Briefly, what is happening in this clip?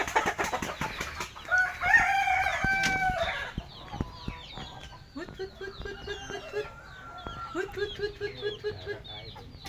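Village birds.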